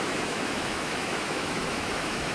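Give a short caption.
Glacier-fed alpine stream rushing over rocks, a steady, unbroken rush of water. It is running with midday glacier and snow meltwater.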